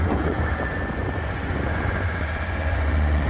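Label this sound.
skid steer engine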